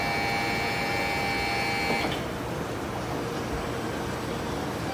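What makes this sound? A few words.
departure bell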